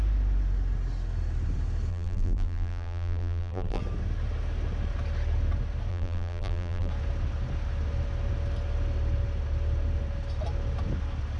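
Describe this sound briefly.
Off-road vehicle's engine running under load as it crawls up steep slickrock, revving up and down in steps, with a heavy low rumble.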